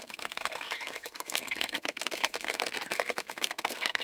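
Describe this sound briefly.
Hens clucking among a dense clatter of pecking.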